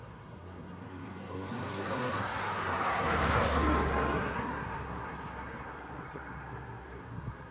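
A car passing close by on a road, its engine and tyre noise rising to a peak about halfway through and then fading, the engine hum dropping in pitch as it goes past.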